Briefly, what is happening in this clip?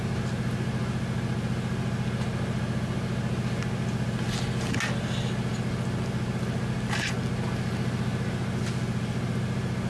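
A steady low hum with a handful of short sharp clicks and taps scattered through it, from a silicone mold being handled on a metal baking tray while set Jell-O is pressed out of it.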